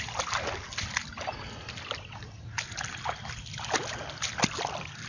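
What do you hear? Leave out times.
Shallow floodwater running across sodden ground, with irregular sloshing and splashing as someone wades through it.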